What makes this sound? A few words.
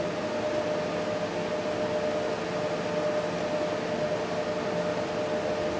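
machinery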